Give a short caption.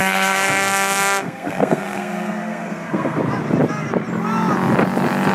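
Race car engine running at high revs.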